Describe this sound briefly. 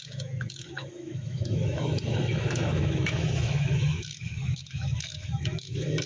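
Ratchet wrench clicking and metal tools clinking while the clutch spring bolts of a motorcycle clutch are worked.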